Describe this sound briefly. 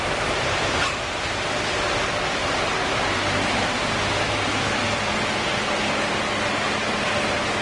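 Conveyor car wash tunnel in operation: spinning cloth wrap-around brushes scrubbing a car amid water spray, a loud steady rushing hiss.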